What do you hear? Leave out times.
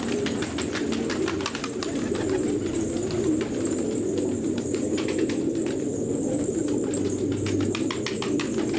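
A flock of fancy pigeons cooing continuously in many overlapping voices, with clusters of quick clicks and wing flaps.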